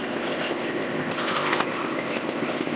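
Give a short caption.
A vehicle engine running steadily, with a few faint clicks.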